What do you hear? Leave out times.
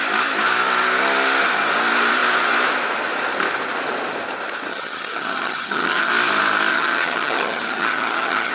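Enduro motorcycle engine heard from an onboard camera on the bike, ridden hard: the pitch climbs and falls back again and again as it accelerates, shifts up and shuts off for corners. Occasional sharp knocks cut through it.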